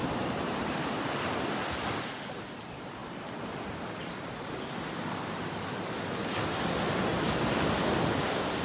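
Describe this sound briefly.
Ocean surf.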